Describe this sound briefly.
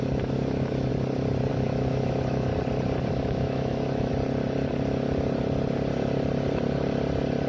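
Bajaj Pulsar NS200's single-cylinder engine running steadily at cruising speed, about 40 km/h, heard from the rider's seat.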